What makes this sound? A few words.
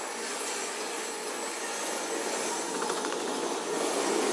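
freight train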